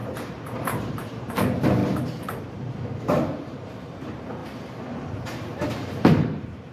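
Bowling alley noise: a low rumble of bowling balls rolling and pinsetter machinery, with scattered knocks and clatter. The loudest sound is a sharp thud about six seconds in as a bowling ball is released onto the lane.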